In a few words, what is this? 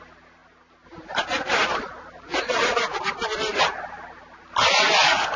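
voice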